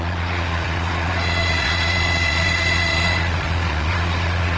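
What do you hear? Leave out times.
TE33AC diesel locomotive with its twelve-cylinder diesel engine running, approaching and growing slowly louder.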